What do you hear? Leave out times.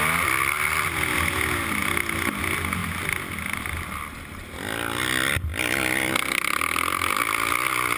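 Four-stroke racing quad's engine from on board, revving up and down under hard throttle.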